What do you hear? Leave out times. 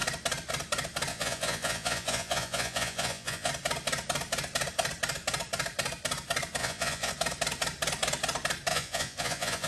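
1922 Fordson tractor's four-cylinder engine running in fast, even firing pulses. The engine has been revived after some 80 years of sitting and is smoking heavily.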